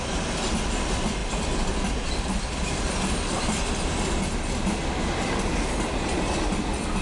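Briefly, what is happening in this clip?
Freight train with Renfe class 269 electric locomotives passing close.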